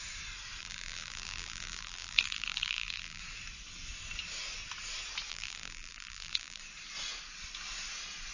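Aerosol spray-paint can hissing as paint is sprayed onto a concrete block wall, with a sharp click about two seconds in.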